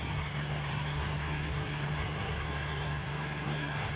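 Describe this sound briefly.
Farm tractor's diesel engine running steadily with a constant low hum as it works the soil into raised beds.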